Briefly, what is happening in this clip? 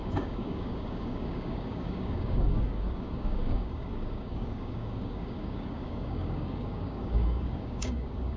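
Car cabin noise while driving: a steady low engine and road rumble, broken by a few louder low thumps and a handful of faint scattered clicks.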